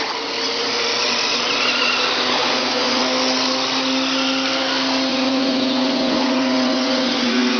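Radio-controlled race trucks whining as they lap a dirt oval, with several higher motor pitches rising and falling as trucks pass. Underneath runs a steady hum that drops slightly in pitch near the end.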